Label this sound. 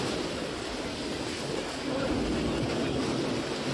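surf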